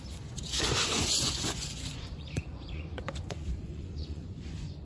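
Calcium nitrate fertiliser granules being poured from a plastic sack into a plastic tub, rustling for about a second, followed by a few light clicks.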